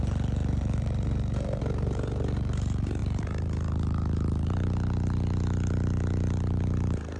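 A wall of fifteen PSI 15-inch subwoofers in a clamshell box playing very loud, deep bass, heard inside the truck's cab. Long held bass notes step to a new pitch every one to three seconds, and the level dips near the end.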